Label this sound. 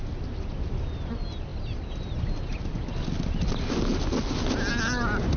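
animal call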